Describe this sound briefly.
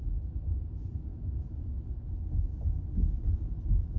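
Low, steady road and engine noise of a Toyota car driving, heard from inside its cabin.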